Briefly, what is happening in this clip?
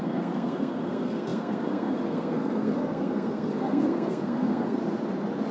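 Steady rushing background noise throughout.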